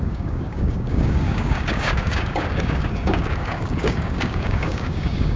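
Wind buffeting an outdoor microphone: a steady low rumble, with scattered short ticks over it.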